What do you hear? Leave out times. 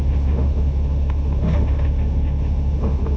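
Alexander Dennis Enviro500 MMC double-decker bus engine idling with a steady low rumble, heard from inside the upper deck while the bus stands at a red light.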